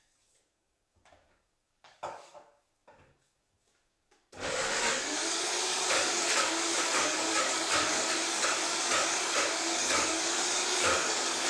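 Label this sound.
blender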